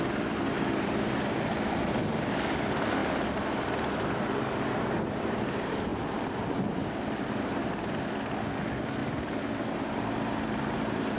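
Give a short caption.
Engine of an aircraft towing tractor running steadily as it moves a C-47 Dakota, a steady hum over a broad rumble.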